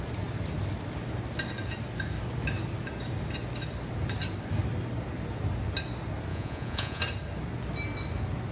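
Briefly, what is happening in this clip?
Eggs frying on a flat-top griddle over a steady low hum, with scattered clicks and clinks of a metal spatula and utensils.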